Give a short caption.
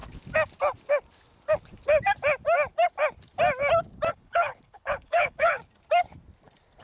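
Two young beagles baying while trailing a rabbit.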